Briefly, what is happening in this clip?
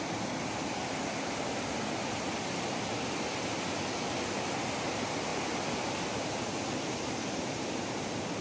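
Fast mountain river rapids rushing under a footbridge: a steady, even rush of white water.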